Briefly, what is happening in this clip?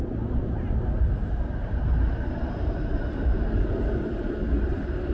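Busy downtown street ambience.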